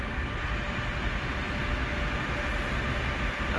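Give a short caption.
Steady low rumble of tyres and engine heard inside a moving car's cabin.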